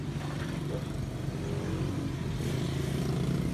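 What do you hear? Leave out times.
Steady low hum of nearby motor traffic.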